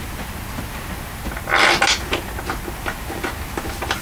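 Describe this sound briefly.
Steel wheelie-bar side bracket and its loose bolts being handled and shifted against a motorcycle's seat subframe to line the bolt holes up.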